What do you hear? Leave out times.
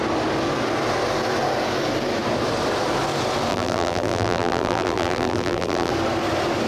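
Dirt late model race cars with GM 602 crate V8 engines running flat out around a dirt oval.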